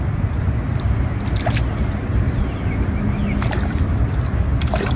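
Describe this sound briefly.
Small water sounds at a still surface: scattered drips and light plops at irregular intervals over a steady low rumble.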